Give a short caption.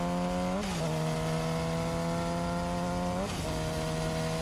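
Yamaha YZF-R6's inline-four engine pulling hard through the gears.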